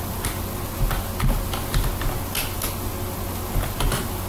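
Computer keyboard keys being pressed, a dozen or so short clicks at irregular spacing, some in quick pairs, while a shell command is edited and typed.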